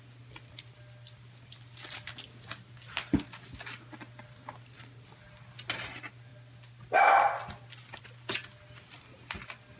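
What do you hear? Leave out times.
Young puppies scrabbling and rustling on puppy pads.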